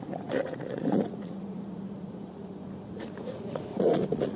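Two short knocks, one about a second in and a louder one near the end, from handling in a canoe as the body-mounted camera is jostled, over a steady low hum.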